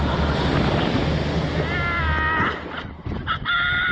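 Wind buffeting the ride-mounted camera's microphone as the Slingshot capsule swings through the air, with a rider's two high-pitched yells, a wavering one about halfway through and another near the end.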